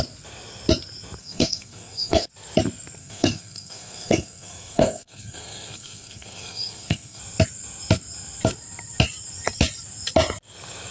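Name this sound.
stake pounding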